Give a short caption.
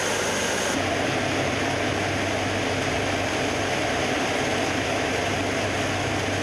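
Tu-95MS turboprop bomber's engines and contra-rotating propellers droning steadily, heard from inside the cabin in the first part. The sound shifts abruptly several times.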